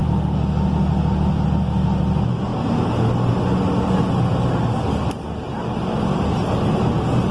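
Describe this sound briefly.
Cummins ISL 9 diesel engine of a 2013 Gillig Low Floor bus running at a steady idle, heard from inside the cabin.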